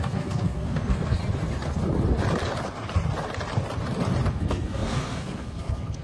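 Loud rushing storm noise, swelling and easing in surges, with a heavy low rumble.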